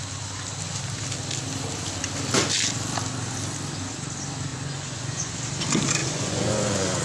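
Steel shell halves of an Isuzu Panther brake vacuum booster being twisted apart by hand, with a few sharp metal clicks: two close together about two and a half seconds in and a louder one about five and a half seconds in, over a steady low hum.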